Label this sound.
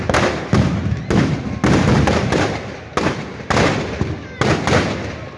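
firecrackers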